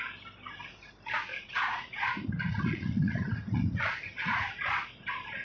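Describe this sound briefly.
Animal calls, many short and irregular ones in quick succession.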